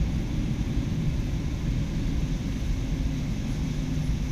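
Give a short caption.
Cabin noise inside a Boeing 747-8 rolling on the ground just after landing: a steady low rumble from the wheels and the GEnx engines at idle, easing off slowly as the aircraft slows.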